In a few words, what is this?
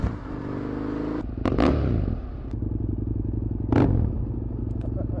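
motorcycle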